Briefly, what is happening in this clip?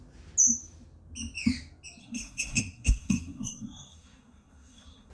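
Caged female green-winged saltator (trinca-ferro) calling.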